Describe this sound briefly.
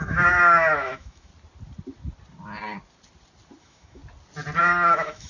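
A ewe and her newborn twin lambs bleating.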